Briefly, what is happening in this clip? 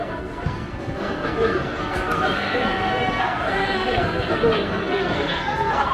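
Several people talking over one another at a moderate level: spectators' chatter at an outdoor football match, with no one voice standing out for long.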